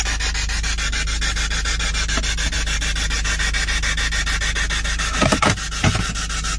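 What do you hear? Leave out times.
Steady low rumble and hiss inside a vehicle's cabin.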